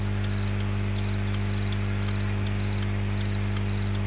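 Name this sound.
turn signal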